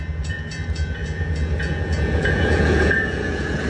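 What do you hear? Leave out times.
Level-crossing warning bell ringing in rapid, even strokes over a low rumble from an approaching CN freight train's diesel locomotive.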